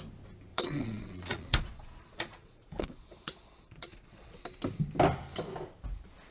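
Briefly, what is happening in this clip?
Irregular sharp clicks and knocks of footsteps and handling, with a short creaking sound as a door is opened and someone steps inside.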